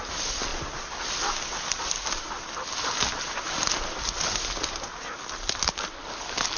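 Dry prairie grass swishing and rustling against a walker's legs, in surges at about one stride a second.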